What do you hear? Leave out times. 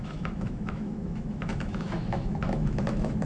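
Hand patting and pressing loose potting soil in a clear plastic tray, giving scattered light taps and soft rustles over a low steady hum.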